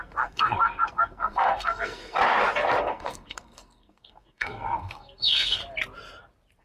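Domestic chickens clucking: a quick run of short, evenly spaced clucks, then a few louder, harsher calls.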